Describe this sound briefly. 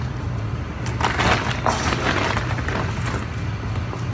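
Dry dog kibble scooped and poured into dog bowls, rattling in several separate pours, over a steady low hum.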